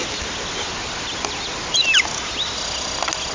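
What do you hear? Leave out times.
Adult northern flickers calling to coax their nestlings out of the nest box.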